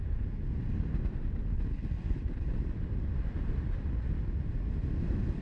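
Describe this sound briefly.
Wind buffeting the microphone of a helmet- or harness-mounted action camera in paraglider flight: a loud, steady low rumble.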